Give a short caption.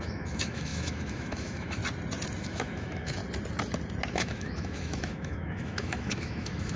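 A small cardboard box being opened by hand: scattered crackles, scrapes and sharp taps of cardboard flaps and tape being pulled apart, over a steady low background noise.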